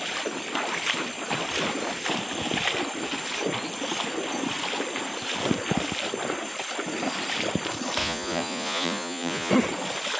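Water sloshing and splashing around a person's legs as they wade through a flowing river.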